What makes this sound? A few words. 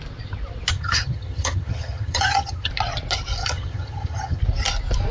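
rooster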